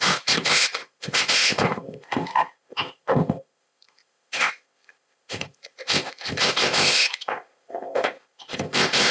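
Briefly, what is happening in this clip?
Bursts of metal clinks, knocks and rattles from hand tools and the rusty parts of a 1940s Irvington swing saw's arbor assembly being taken apart on a wooden bench, with short silences between.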